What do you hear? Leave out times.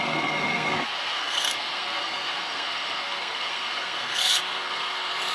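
Drill press running a carbide end mill through a hardened O1 tool-steel knife blank, too hard for high-speed-steel drill bits: a steady motor whine with the cutter grinding into the metal.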